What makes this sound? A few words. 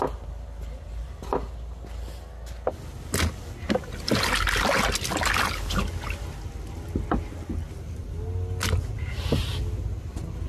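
knife chopping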